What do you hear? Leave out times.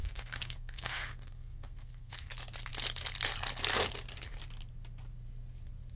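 A Topps Chrome jumbo foil card pack being torn open by hand and crinkled.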